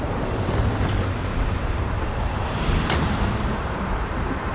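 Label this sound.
traffic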